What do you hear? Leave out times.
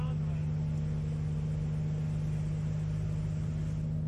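Motorboat engine running steadily at towing speed, a low drone over the rush of wind on the microphone and churning wake water.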